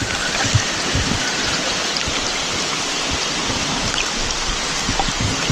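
Steady wash of a flowing creek with light rain falling on it, a few faint raindrop ticks and scattered low bumps.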